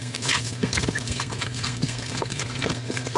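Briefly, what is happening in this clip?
Silicone spatula stirring and scraping a thickening flour, butter and pomegranate-syrup halwa paste around a nonstick pan: irregular soft taps and squelches.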